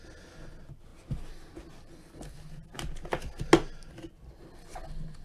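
A cardboard box being handled and opened by gloved hands: paper and cardboard rustling, with a few sharp knocks and scrapes between about three and three and a half seconds in.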